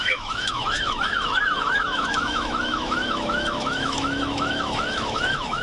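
Police car siren in yelp mode: a fast, steady warble that rises and falls about three to four times a second.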